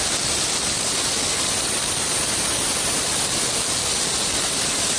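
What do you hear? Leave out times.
Wet ice blasting gun spraying onto a steam cleaner's plastic casing, stripping years of paint buildup: a loud, steady hiss.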